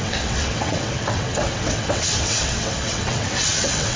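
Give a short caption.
A wooden spoon stirs and sautés a thick tomato and chili-spice paste in a ceramic pot, over a light sizzle. Many irregular knocks and scrapes come from the spoon against the pot.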